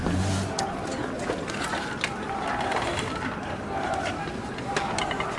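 Low murmur of orchestra players talking quietly among themselves in a large, echoing hall between passages, with scattered small clicks and knocks of instruments and stands. A brief low tone sounds near the start.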